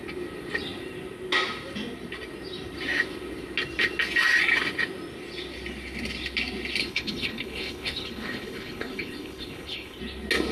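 Scattered light clicks and taps of matchsticks being handled, with a quick cluster of clicks and chirps about three and a half seconds in. Near the end comes the loudest sound: the sharp scratch of a safety match struck on its matchbox, with the hiss of the flare just starting.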